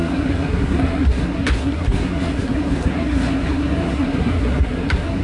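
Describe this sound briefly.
Steady machinery hum with a held low tone and a deeper rumble underneath. Over it come a few soft clicks of a tarot deck being shuffled by hand.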